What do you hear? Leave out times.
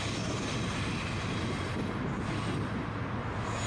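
Two Freightliner Class 70 diesel locomotives hauling a container train, their engines humming steadily over the rumble of wheels on rail, getting louder as they approach.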